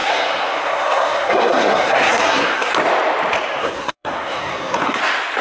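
Skateboard wheels rolling on the skatepark floor, broken by sharp clacks of the board hitting the ground. The loudest crack comes about two and a half seconds in, as the skater bails and the board shoots away. After a short break there is more rolling, with a couple of clacks near the end.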